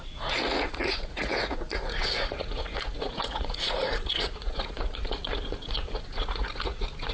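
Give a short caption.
A person eating close to the microphone: biting and chewing food from a bowl of spicy soup, with many short, irregular crunches and mouth sounds.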